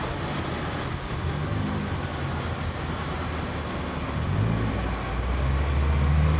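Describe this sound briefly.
Transit bus's Cummins ISC diesel engine running, its sound swelling and easing as the bus drives.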